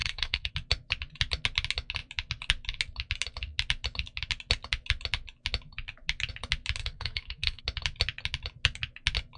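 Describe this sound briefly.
Fast, continuous typing on a TG67 v3 mechanical keyboard fitted with Gateron Smoothie linear switches and Cherry-profile dye-sub PBT keycaps: a dense, steady run of keystrokes with no pauses longer than a moment.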